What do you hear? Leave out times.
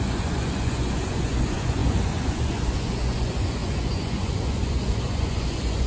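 Niagara Falls pouring over its brink close by: a loud, steady rushing of falling water.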